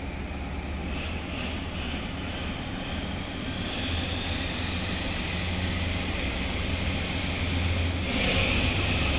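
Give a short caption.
DE10 diesel locomotive hauling the Maya 34 track-inspection car as it pulls past.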